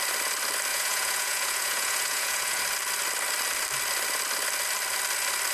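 A steady hiss with a faint buzzing tone in it, even in level throughout, with a single click about three and a half seconds in; it cuts off abruptly just before the end.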